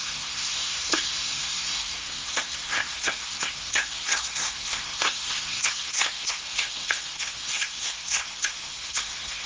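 Ground meat sizzling steadily in a nonstick frying pan. From about two and a half seconds in, a hand-twisted pepper mill grinds pepper over it with rapid, irregular clicks.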